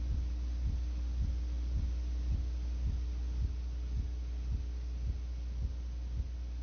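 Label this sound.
electrical hum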